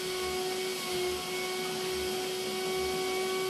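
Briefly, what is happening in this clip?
Vacuum cleaner running steadily as its hose nozzle is worked over a mattress: a continuous motor whine with airflow hiss, its pitch dipping briefly a couple of times.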